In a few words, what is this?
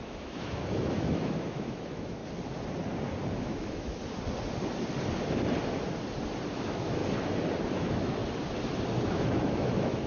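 ocean waves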